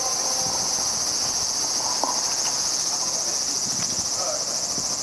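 Steady, high-pitched chorus of singing insects, a continuous shrill with a fine rapid pulse.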